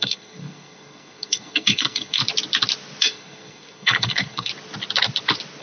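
Typing on a computer keyboard: short bursts of quick, faint keystrokes.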